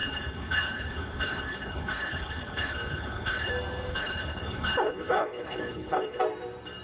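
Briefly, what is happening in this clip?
Amtrak Pacific Surfliner train with a Siemens Charger diesel locomotive pulling into a station.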